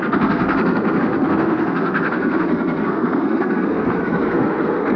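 Steam-hauled freight train running past: a steady, continuous train noise of the locomotive working and its wagons rolling.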